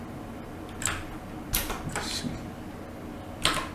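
Four faint computer keyboard keystrokes, scattered about a second apart over low room tone.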